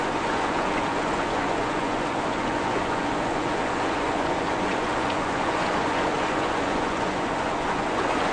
system for generating electrical power using flowing water in canals, rivers and the like water streams.
Captation : ZOOMH6